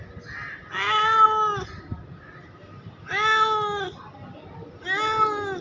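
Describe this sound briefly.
A domestic cat meowing repeatedly.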